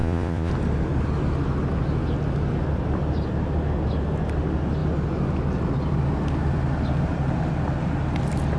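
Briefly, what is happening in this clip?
A steady low engine hum that holds an even pitch throughout, with a few faint clicks and taps on top.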